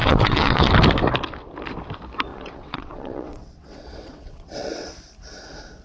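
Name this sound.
corn rustling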